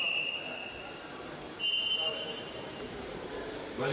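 Referee's whistle blown twice in long steady blasts, the second slightly higher, stopping the sambo bout after an armlock. Faint voices echo in the hall between the blasts.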